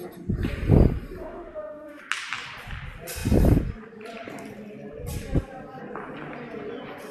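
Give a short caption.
Steel pétanque boules landing on the sanded ground.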